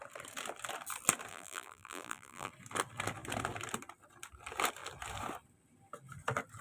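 Plastic wrapper of a packet of Hatari crackers crinkling as it is peeled open and handled, with many light clicks and rattles as stacks of crackers are pulled out, quietening briefly near the end.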